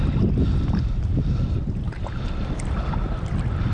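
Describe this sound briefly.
Wind rumbling on the microphone on an open sea kayak.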